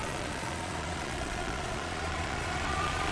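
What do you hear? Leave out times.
Road traffic.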